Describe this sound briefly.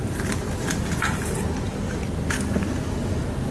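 A clear plastic capsule-toy capsule handled in the fingers: a few sharp plastic clicks and light rustles at irregular intervals.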